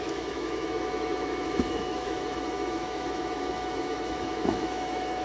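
Steady machine hum with a few thin whining tones, from a battery charger's cooling fan running in the shop while the truck's electric fuel pump is commanded on. A light click about one and a half seconds in.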